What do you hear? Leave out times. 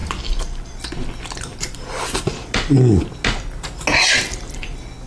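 Wet chewing and mouth smacking while eating saucy black bean noodles: an irregular run of sharp smacks and clicks, with the occasional clink of a fork on the griddle pan.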